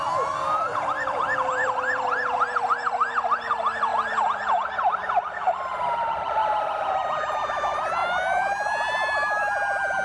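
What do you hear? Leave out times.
Several fire apparatus sirens sounding at once as the trucks pass, overlapping fast yelps and slower rising and falling wails.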